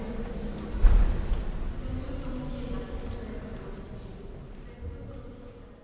paris, church st. eustache, divine service
a small public divine service in the huge, old catholic church
international cityscapes - social ambiences and topographic field recordings